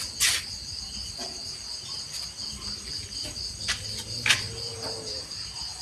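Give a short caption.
Crickets chirping steadily in a fast, even pulse.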